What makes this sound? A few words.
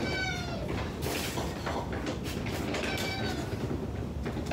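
cat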